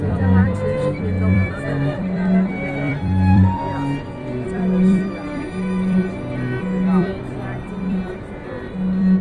世界貿易中心展覽大樓(世貿一館), Taipei city - In Art Fair